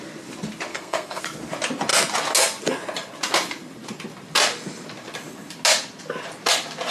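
Nerf Elite Strongarm foam-dart blaster being primed and fired: a string of sharp plastic clacks and pops, some in quick pairs, with fainter ticks of the slide and rotating cylinder between them.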